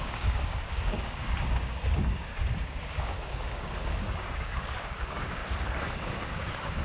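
Water rushing along an open water slide with the rider sliding through it at speed, and wind buffeting the camera microphone as a steady low rumble.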